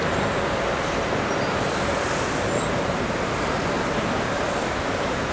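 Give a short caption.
Steady rolling noise of a Paris Metro MF 67 train crossing a steel viaduct, blended with road traffic noise and slowly fading.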